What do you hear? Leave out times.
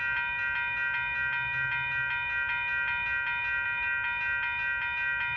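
Railway level crossing warning bell ringing without a break, its rapid, even strokes blending into a steady ring.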